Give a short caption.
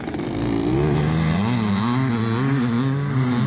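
Several vintage motocross motorcycle engines revving, their pitch rising and falling as the riders climb a steep sand hill under load.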